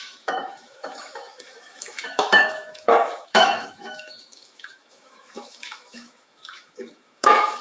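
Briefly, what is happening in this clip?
Wooden spoon scraping and knocking stewed beef tongue out of a metal pot into a glass dish.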